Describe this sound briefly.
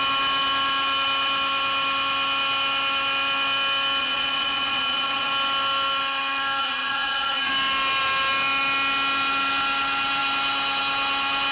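Proxxon MF 70 mini milling machine's spindle running with a steady whine as its small end mill cuts a shim out of thin beer-can aluminium.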